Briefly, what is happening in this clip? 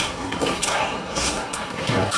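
Metal spoons clicking and scraping against glass cups, with scattered small clinks and eating sounds as two people spoon up soup.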